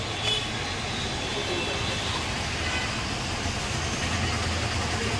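Steady low hum and rumble of shop and street background noise, with faint voices now and then.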